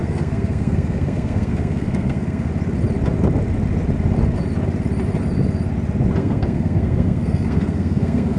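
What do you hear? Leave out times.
Ride-on miniature railway train running along its track: a steady low rumble with no letup, heard from a passenger car.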